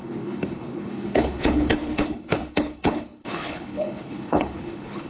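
Sharp metal knocks and taps as the chainsaw crankcase is worked on: a quick run of about seven taps, a single one a little later, then a few close together near the end, over a faint steady hum.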